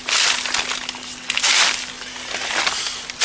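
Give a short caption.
Footsteps and rustling scuffs on grass and tarp close to the microphone.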